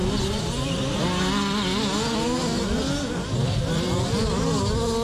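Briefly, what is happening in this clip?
Several radio-controlled short-course race trucks running around the track, their motors whining and gliding up and down in pitch as the drivers work the throttle. Wind rumbles on the microphone underneath.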